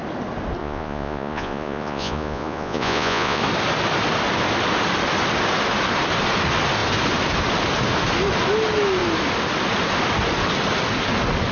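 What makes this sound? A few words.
river rapids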